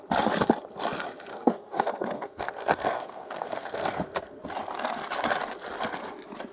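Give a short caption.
Irregular rustling, crackling and knocking as a gloved hand rummages through clothing, plastic packaging and cardboard boxes on a vehicle's back seat during a search.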